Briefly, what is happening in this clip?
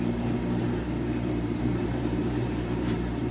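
Steady low electrical hum of reef aquarium pumps and equipment, an even drone that does not change.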